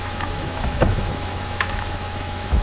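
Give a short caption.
Steady low electrical hum with a few scattered, faint clicks of a computer mouse.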